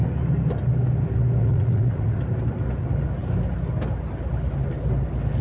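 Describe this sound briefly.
Volvo FH 460 truck's diesel engine heard from inside the cab, running steadily as the truck moves slowly.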